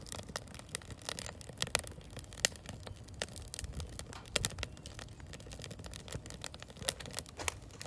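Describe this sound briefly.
Wood fire crackling: a split-log Swedish torch burning.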